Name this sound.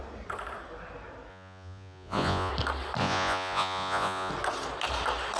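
table tennis ball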